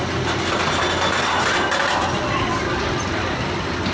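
Steel roller coaster train (the West Coaster) running along its track overhead with a mechanical rattle, swelling to a peak about two seconds in and then easing off.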